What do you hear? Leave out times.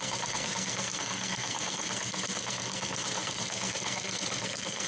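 Japanese-made Dressmaker sewing machine sewing a zigzag stitch at a steady speed, running quietly with a rapid, even ticking from the needle mechanism.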